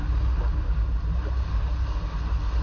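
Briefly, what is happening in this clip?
Wind buffeting the microphone and water rushing along a sailboat's hull under way: a steady deep rumble with a hiss above it and a few faint knocks.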